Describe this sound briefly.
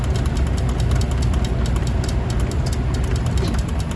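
Steritest Symbio peristaltic pump running steadily, a low hum with a fast, fine rhythmic ripple from its rollers drawing media through the tubing.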